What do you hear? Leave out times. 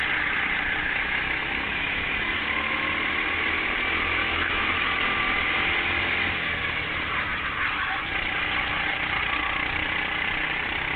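Go-kart engine heard from the kart's own onboard camera while racing, its pitch slowly rising and falling through the corners over a steady rushing noise.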